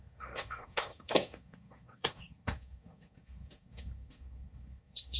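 Black rubber strips being stretched and knotted onto a wooden slingshot fork by hand: a handful of sharp clicks and snaps, then softer ticks. A short burst of high chirping near the end.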